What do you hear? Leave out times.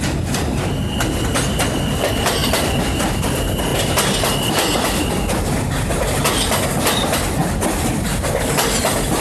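A stainless-steel New York City subway train arriving and rolling past close by on elevated track: a heavy steady rumble with the wheels clacking over the rails.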